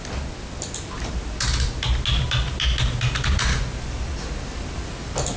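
Computer keyboard being typed on: a quick run of keystrokes, with a couple of lighter clicks about half a second in and one more click near the end, over a low hum.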